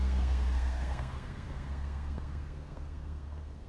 Rolandufer, Berlin, Germany - walking
Sonopoetic paths Berlin